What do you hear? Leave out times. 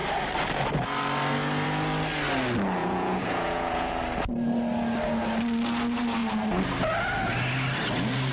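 Car engines revving up and down hard with tyre squeal, on an old film's car-chase soundtrack. Several abrupt edits cut between shots.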